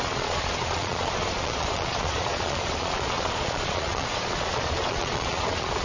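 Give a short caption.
Heavy rain splashing into standing water on a flat surface: an even, unbroken hiss of many drops.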